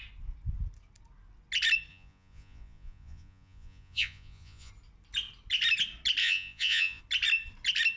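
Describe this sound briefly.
Pet budgerigars chirping.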